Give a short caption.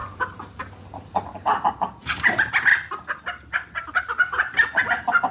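Chickens clucking and squawking.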